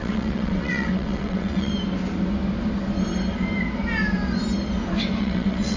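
Kittens mewing repeatedly in short, high-pitched cries that mostly fall in pitch, over a steady low hum.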